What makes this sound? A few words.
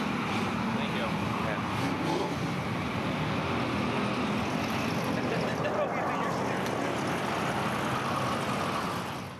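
race car engine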